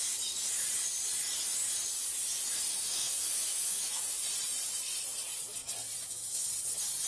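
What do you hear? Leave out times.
High-pressure water jet from a DEKTON DK-HPW3500W industrial pressure washer, hissing steadily as it blasts the engine casing and rear wheel of a scooter.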